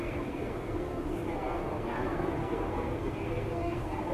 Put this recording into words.
terminal ambience in the evening. last domestic planes departing and arriving. some passengers passing by, announcements and sounds from vending machines, movable walkway and aid car. (roland r-07)